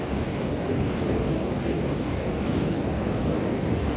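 Steady wash of ocean surf and wind on a beach, an even rushing noise with no distinct events.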